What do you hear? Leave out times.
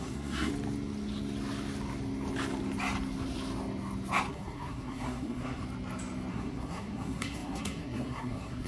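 A group of XL pit bulls around a wire kennel pen, making small dog sounds: a few short sharp noises.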